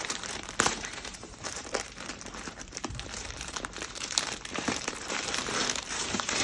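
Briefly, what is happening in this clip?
Plastic mailer bag and the packaging inside it crinkling and crackling continuously as hands tear it open and pull the contents out.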